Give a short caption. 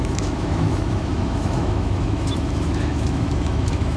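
Car engine and tyre noise heard from inside the cabin while driving: a steady low drone.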